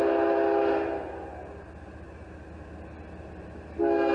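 CSX freight locomotive's air horn sounding a chord of several notes: one blast ends about a second in, and after a gap of about three seconds a second blast begins near the end. A steady low rumble from the approaching train runs underneath.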